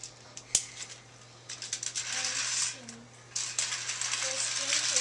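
Plastic toy train engine and cars rattling and clattering on plastic track as they are pushed along, with a sharp click about a second in and two stretches of dense, rapid rattling.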